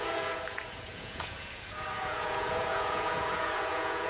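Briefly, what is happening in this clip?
Amtrak P42 diesel locomotive's horn sounding in the distance as the train pulls away.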